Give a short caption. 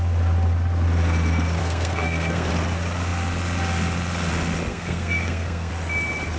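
Takeuchi TL130 compact track loader's diesel engine running steadily as the machine turns on gravel, its tracks grinding over the stones.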